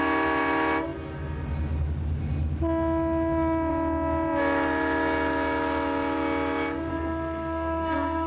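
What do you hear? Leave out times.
Western Pacific GP40 diesel-electric locomotive approaching under power, its EMD V16 engine a steady low drone that grows louder. Its multi-note air horn sounds two long blasts.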